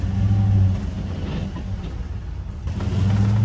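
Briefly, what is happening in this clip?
Ford E-series motorhome engine heard from inside the cab: a low, steady hum while waiting.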